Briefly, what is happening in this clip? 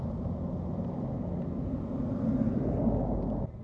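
Road traffic on a slushy, snow-covered street.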